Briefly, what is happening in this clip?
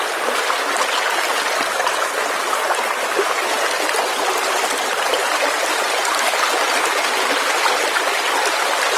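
Shallow stream running over rocks and stones, a steady, even rush of water.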